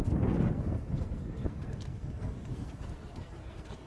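Horse's hooves thudding on a sand arena at a canter over a jump, loudest in the first second, then fading as the horse canters on.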